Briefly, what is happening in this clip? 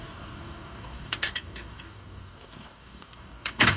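Vehicle engine idling with a steady low rumble.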